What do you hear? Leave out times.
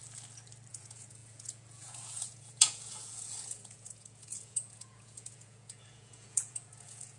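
A hand mixing and kneading a soft dough of mashed ripe banana and flour in a bowl: soft squishing and patting, with a few short sharp clicks. A steady low hum runs underneath.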